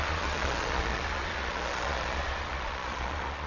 Nice weather for binaural recordings.
The infinite variety of noises is infinite.
Rijeka, Croatia, February 2013